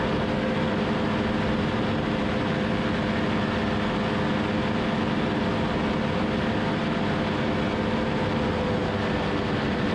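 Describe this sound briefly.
Two-stroke paramotor engine and propeller running steadily at climb power, a constant drone over a rush of wind noise.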